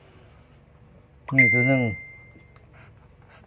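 A single high ding, a clear bell-like tone that starts sharply a little under one and a half seconds in and fades away over about a second, heard together with a short spoken phrase; otherwise near silence.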